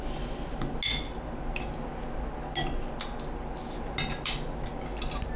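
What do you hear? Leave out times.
Metal spoons and forks clinking and scraping on ceramic dinner plates at irregular intervals.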